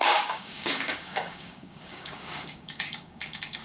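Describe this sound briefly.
Clicks and knocks of a metal airsoft AR-15 rifle being handled.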